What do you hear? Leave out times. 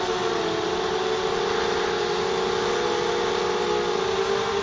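Quadcopter's four RCTimer 2300 kV brushless motors spinning 5x3 carbon props, heard from the onboard camera.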